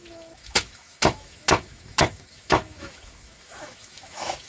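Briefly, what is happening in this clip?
Machete chopping through peeled white roots onto a wooden block.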